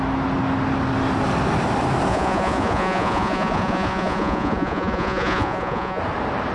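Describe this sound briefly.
Heavy lorries passing one after another on a dual carriageway.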